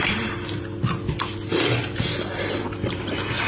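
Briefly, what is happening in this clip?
Wide, flat belt noodles being slurped up from chopsticks in a string of noisy slurps, some short and some drawn out.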